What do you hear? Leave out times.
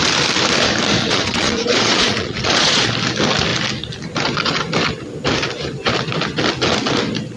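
Mylar foil balloon crinkling and rustling as hands squeeze and press it flat to push the air out.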